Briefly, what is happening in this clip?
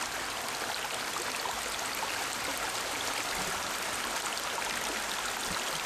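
Stream water rushing steadily.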